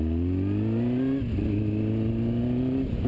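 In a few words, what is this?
motorcycle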